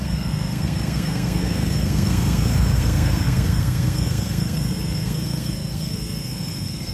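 A motor vehicle passing on the road: a low engine rumble with tyre hiss that swells to its loudest about three seconds in and then fades away. A steady thin high-pitched tone runs underneath.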